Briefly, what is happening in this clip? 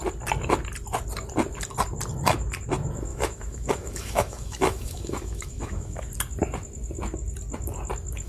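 Close-miked chewing of roast butterflied chicken.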